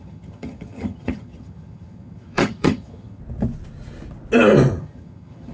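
Hard plastic card holders clacking as they are handled and set down on a stack on the table: a few light taps, then two sharp clacks about two and a half seconds in, one more a little later, and a short noisy burst about a second after that.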